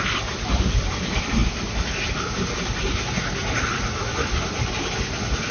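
Dixiana steam train running, heard from an open passenger car behind the locomotive: a steady high hiss over an uneven low rumble.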